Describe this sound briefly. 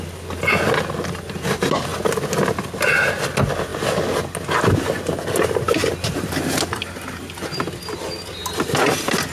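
Cables and plastic connectors being handled and plugged in under a car's dashboard: scattered rustling with light clicks and knocks, over a steady low hum.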